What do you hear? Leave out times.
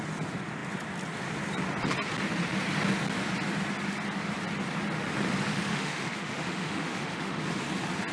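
Steady loud roar of storm wind, with a steady low hum underneath.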